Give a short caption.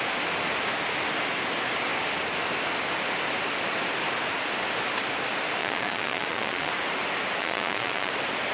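Steady rain falling, an even hiss with no breaks.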